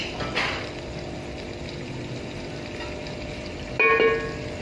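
Potato and spice masala sizzling softly in a cooking pot, with two brief scrapes in the first second and a sharp metal clank of cookware that rings briefly about four seconds in.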